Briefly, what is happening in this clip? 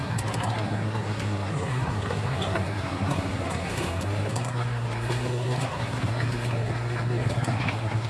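Heavy diesel earthmoving machinery running steadily under load, a low, even engine drone with scattered clicks and knocks.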